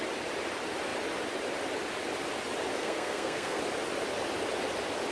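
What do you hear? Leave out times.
Ocean surf making a steady rushing wash.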